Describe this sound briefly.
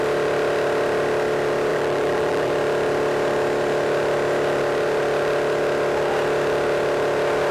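Wood chipper running steadily at constant speed, a loud even mechanical drone.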